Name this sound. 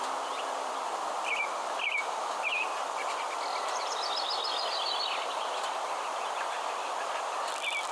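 bird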